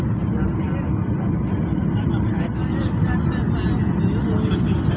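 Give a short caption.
Steady low-pitched cabin noise of a jet airliner on its approach to land, with the engines and airflow heard from a window seat inside the cabin.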